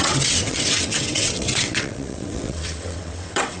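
Fingers pulling apart a wad of cotton wool close to the microphone: soft, irregular rustling that dies down after about two seconds, with one sharp click near the end.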